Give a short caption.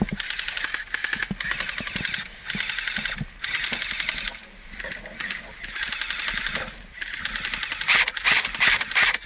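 Airsoft electric guns firing on full auto in several long, rapid bursts of clicking shots.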